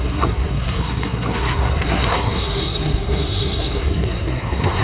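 Swimming-pool water sloshing and lightly splashing around a swimmer, over a steady low rumble. The splashing thickens and grows louder near the end as front-crawl strokes and kicks begin.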